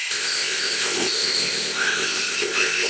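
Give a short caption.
Electric jigsaw running and cutting a curve into a wooden plank, its motor whining with the blade chattering through the wood.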